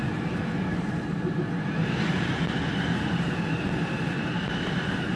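Strong wind blowing, a steady rumble on the microphone with a faint high whistle through the middle. Two sharp clicks come about two seconds apart.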